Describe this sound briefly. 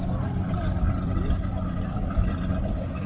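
Power boat's outboard motor running steadily as the boat cruises, a continuous even drone.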